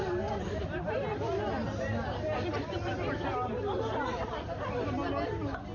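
Several mourners' voices overlapping at once, an indistinct babble of talk with no single clear speaker.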